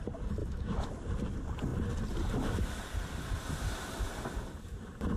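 Kayak being paddled, with paddle strokes and water sloshing against the hull, then the kayak pushing up through tall dry grass at the bank, rustling and scraping, with wind buffeting the microphone.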